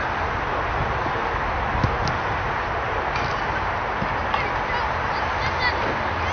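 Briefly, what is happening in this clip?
Steady outdoor background noise.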